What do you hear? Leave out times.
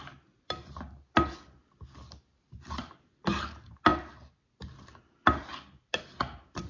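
A black spatula stirring and scraping diced green peppers and onions around a nonstick frying pan.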